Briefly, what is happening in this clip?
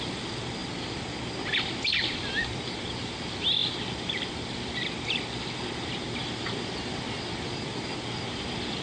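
Wild birds calling at intervals.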